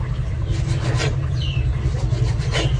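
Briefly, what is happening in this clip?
A kitchen knife chopping raw tuna on a wooden block.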